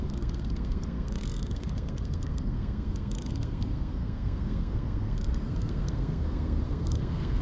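Baitcasting reel being worked by hand, giving several short bursts of fine rapid clicking, over a steady low rumble.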